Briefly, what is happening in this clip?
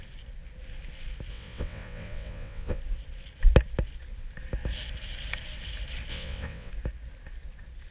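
Snowboard sliding and carving over snow: a scraping hiss that swells and fades, over low wind rumble on the camera's microphone.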